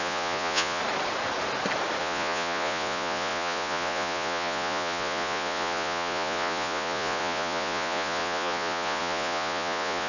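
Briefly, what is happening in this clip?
Small waterfall in a rocky stream, water pouring steadily through a narrow sandstone channel with an even rushing.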